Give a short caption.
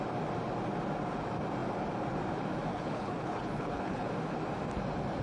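Steady cockpit noise inside a two-seat MiG-29UB in a fast descent at about Mach 0.8: an even, constant rush of airflow and jet engines with a faint steady hum, unchanging throughout.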